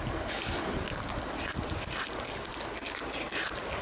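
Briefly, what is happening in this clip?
A cat chewing raw flounder close up: a quick, irregular run of wet clicks and crunches as it bites and tears at the fish.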